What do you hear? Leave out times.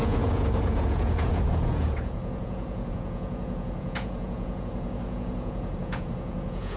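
A 1971 Volkswagen bus's air-cooled flat-four engine heard from inside the cabin while driving.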